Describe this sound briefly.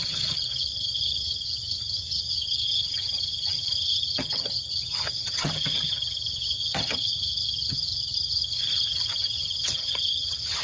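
A steady chorus of insects, a continuous high pulsing buzz, with scattered short clicks and rustles of handling among branches and leaves.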